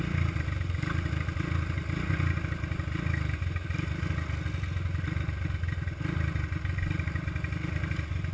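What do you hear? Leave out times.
Single-cylinder engine of a small all-terrain vehicle running steadily while riding over a dirt road, heard from on board, with light rattling from the machine.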